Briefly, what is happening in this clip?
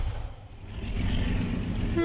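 Freight train wagons running past.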